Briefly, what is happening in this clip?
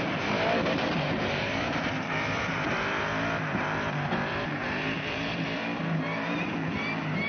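Supercharged 6.0-litre L98 V8 of a VX Commodore revving hard and holding high revs during a burnout, its pitch rising and falling, over the steady squeal of the spinning rear tyres.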